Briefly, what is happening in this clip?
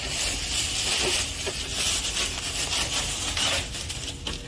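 Handling noise: light rustling with a few soft knocks and taps at irregular intervals, over a low steady hum.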